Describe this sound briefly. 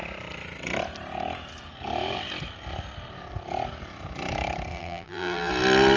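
Small street motorcycle engine revving again and again, its pitch rising and falling with the throttle as the rider holds a wheelie.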